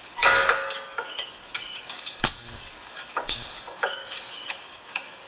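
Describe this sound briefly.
Scattered metallic clicks and clinks of a brake pad retaining pin and spring clip being worked into a Porsche 997 rear brake caliper by hand.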